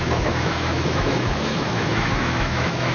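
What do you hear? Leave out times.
High-pressure washer jet spraying water against a truck's metal fuel tank, rinsing off cleaning foam: a steady loud hiss of spray, with a low hum underneath.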